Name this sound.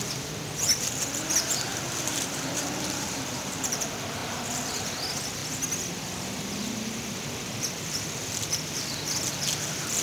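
food packaging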